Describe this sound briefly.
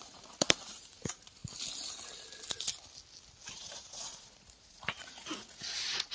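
Slow footsteps on a dry forest floor of pine needles and twigs, with scattered sharp snaps and crunches, and camouflage clothing rustling against the microphone and brush.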